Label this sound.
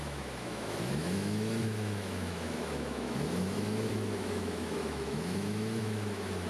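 car exhaust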